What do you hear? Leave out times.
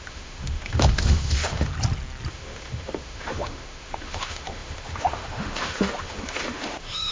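Kayak paddle strokes: the blades dip and splash in the water, with drips and knocks against the hull at an uneven pace.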